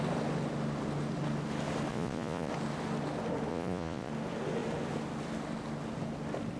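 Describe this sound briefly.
Multi-engine Mercury outboard boats running at speed through the inlet: a steady, even-pitched outboard drone mixed with hull spray and wind on the microphone.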